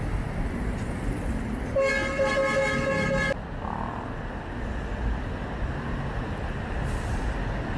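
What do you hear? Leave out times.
Steady road traffic noise from passing cars, vans and motorcycles.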